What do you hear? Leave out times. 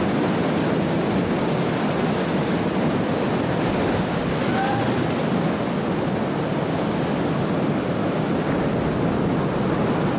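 Ocean surf.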